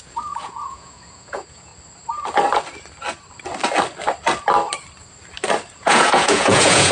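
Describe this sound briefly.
Pole sickle working in the crown of an oil palm: a series of short scraping, cutting strokes against the fronds.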